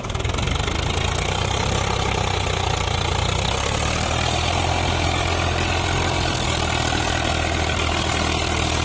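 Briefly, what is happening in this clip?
Diesel farm tractor engine running steadily while pulling a fully loaded soil trolley, with a JCB backhoe loader's diesel engine running close by.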